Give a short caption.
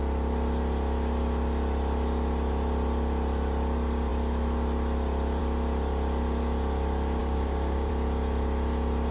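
A small sailboat's petrol motor running steadily under way.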